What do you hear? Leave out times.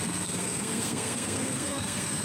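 Occasional faint snaps and rustles of cherry tomatoes being picked off the vine among the leaves, over a steady background hiss with a thin, constant high tone.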